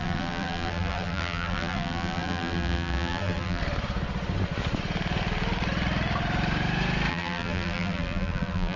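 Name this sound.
motorcycle engine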